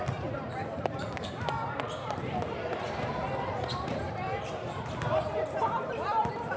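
Voices talking in an echoing gym, with a few scattered sharp knocks of a basketball bounced on the hardwood floor.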